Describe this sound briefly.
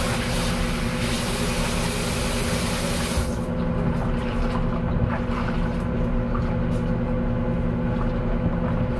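Hand dishwashing at a kitchen sink.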